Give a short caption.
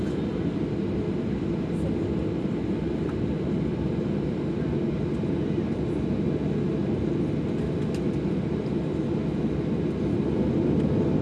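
Cabin noise of a Boeing 737-800 with its CFM56-7B jet engines running while taxiing, a steady low rumble.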